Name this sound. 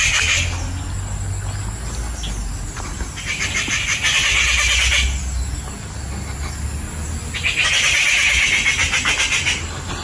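animal calls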